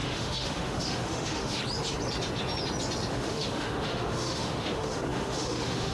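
Small birds chirping on and off, many short chirps over a steady low background noise.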